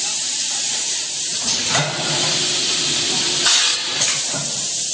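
Automatic pouch packing machine running, a steady hiss, with louder surges about two seconds in and again near the four-second mark as it cycles.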